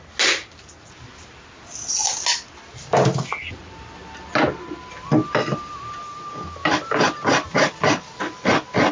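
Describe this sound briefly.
Halved coconut being scraped on a hand coconut scraper: a few scattered knocks.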